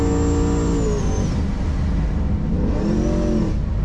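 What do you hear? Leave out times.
Torqstorm-supercharged LS V8 of a Pontiac G8 GT heard from inside the cabin.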